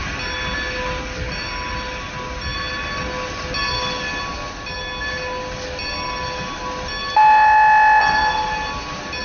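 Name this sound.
steam whistle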